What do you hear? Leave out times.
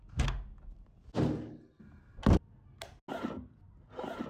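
A hand knocking and tapping on a countertop: about a dozen irregular knocks, some sharp and short, some duller thuds.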